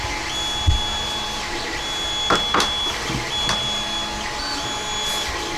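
Sharp clicks and low knocks from handling the magnet-mounted head of a painted 3D-printed figure as it is lifted off. A high steady whine runs in the background and breaks off briefly about every second.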